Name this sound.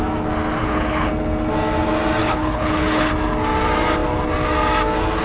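traffic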